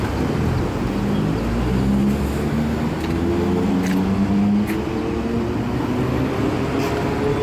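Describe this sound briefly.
Electric multiple unit (EMU) suburban local train pulling away: its traction motors whine in a slowly rising pitch as it picks up speed, over a steady rumble.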